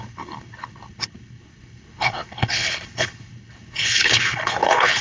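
Light rustling and scraping of a hardcover picture book's pages and cover being handled, louder for about a second near the end.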